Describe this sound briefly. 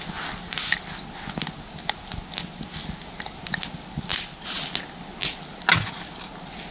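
Small wood campfire crackling: sharp, irregular pops and snaps, about a dozen.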